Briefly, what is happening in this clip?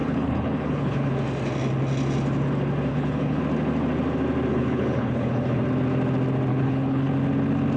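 Cummins ISM inline-six diesel of an MCI D4500CL coach, heard from inside the bus, pulling hard under acceleration.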